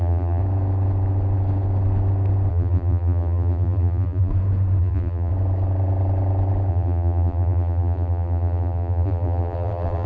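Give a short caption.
Open-top kit car's engine droning steadily at dual-carriageway cruising speed, mixed with road noise. Its note shifts slightly in pitch as the speed changes.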